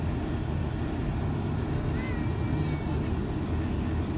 Waves of the Seine, tourist cruisers and city ambient around Louvre.
recorded with Soundman OKM + Sony D100
sound posted by Katarzyna Trzeciak
Île-de-France, France métropolitaine, France